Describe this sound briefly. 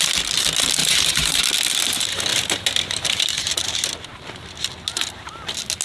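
Folded hubbed tent-pole frame being unfolded: pole segments clattering and clicking against each other, with rustling of tent fabric.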